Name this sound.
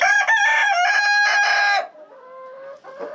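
chicken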